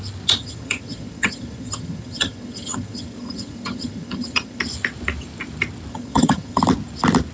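Scattered light clicks and taps of fingertips on the plastic lid of a slime tub, louder and closer together near the end.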